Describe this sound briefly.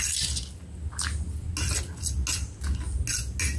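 A fork clinking and scraping on a stainless steel plate as cake is cut and eaten, with chewing, in scattered short clicks.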